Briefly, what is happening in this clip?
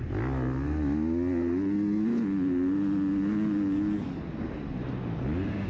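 2021 KTM 250 SX-F's single-cylinder four-stroke engine revving hard and climbing in pitch through the gears.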